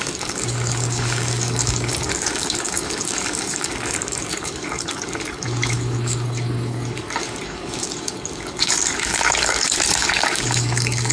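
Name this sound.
pouring liquid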